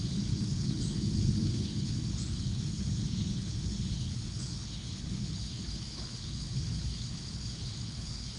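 Distant thunder rumbling low, loudest at the start and slowly fading away, over a steady high chorus of insects.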